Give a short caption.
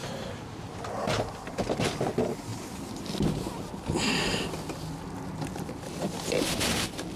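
Scattered clicks, knocks and rustling from hands working inside a truck door, on the window regulator, its wiring and the door trim panel.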